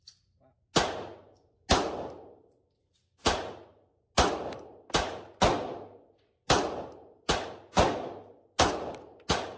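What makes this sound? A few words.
pistol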